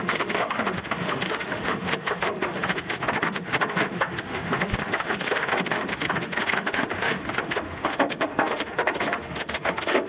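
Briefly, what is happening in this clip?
Hailstones hitting a car's roof and windshield, heard from inside the cabin.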